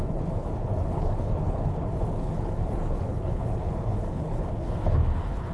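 Steady low rumble of a car driving at highway speed, heard from inside the cabin: tyre and road noise with the engine underneath. A brief louder thump a little past four and a half seconds in.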